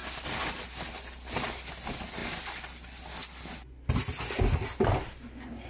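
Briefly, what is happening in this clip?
Unboxing handling sounds: cardboard box flaps and insert scraping and rustling, plastic wrapping crinkling, and scattered clicks and knocks.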